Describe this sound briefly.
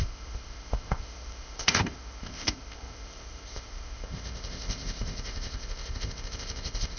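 A few light taps and clicks.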